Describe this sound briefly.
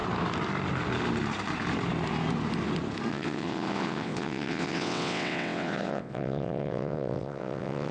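Mitsubishi Lancer Evolution rally car's turbocharged four-cylinder engine revving hard as it approaches and passes close on a gravel stage.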